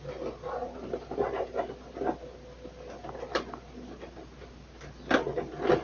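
Plastic housing of an HP OfficeJet 4500 inkjet printer scraping and rattling as the top cover is worked loose and lifted by hand, with a few sharp plastic clicks, the loudest two near the end.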